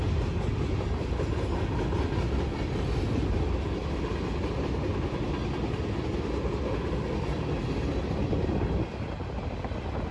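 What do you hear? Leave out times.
Freight train cars rolling past, their steel wheels rumbling steadily on the rails.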